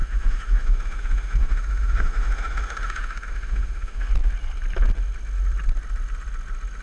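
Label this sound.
boat motor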